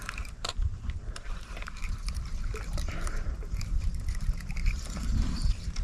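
A spinning reel being cranked to wind in a bottom fishing line, with irregular clicks and knocks from the reel and rod over a steady low rumble.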